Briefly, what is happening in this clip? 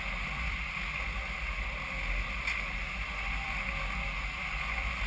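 RC model airplane's motor and propeller running steadily in flight, heard from a camera on the plane, with wind rushing over the microphone.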